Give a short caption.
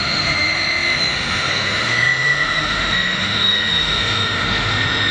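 Gloster Meteor's Rolls-Royce Derwent turbojets running on the ground, a steady roar with a high whine.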